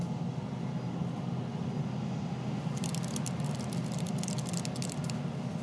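Computer keyboard typing: irregular runs of quick light key clicks with pauses between them, starting about halfway in, over a steady low hum.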